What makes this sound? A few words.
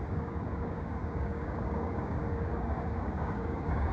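train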